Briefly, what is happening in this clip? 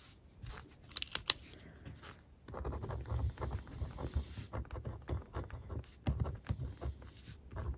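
M&G 0.5 mm gel pen writing on paper.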